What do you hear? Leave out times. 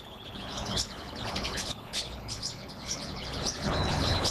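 Pet birds calling: repeated short trilled calls, high-pitched, with many sharp clicks and taps in between.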